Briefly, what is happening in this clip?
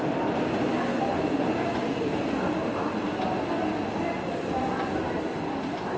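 Hankyu 5100 series electric train pulling out of the station, its running noise steady as it moves away.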